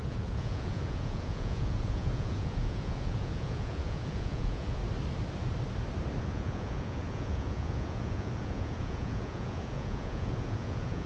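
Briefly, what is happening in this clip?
Steady rushing noise of river current flowing past a camera at the water's surface, with a heavy low rumble on the microphone.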